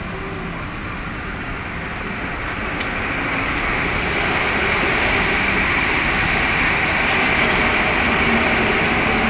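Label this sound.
metro train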